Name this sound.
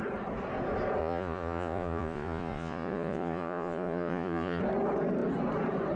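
jet aircraft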